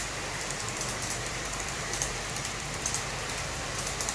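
Kato N scale model trains running on DC: a faint, steady running hiss with light, irregular clicking from the wheels on the track.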